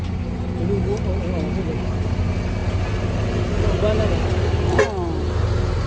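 A motor vehicle's engine idling close by, a steady low hum, with people talking around it.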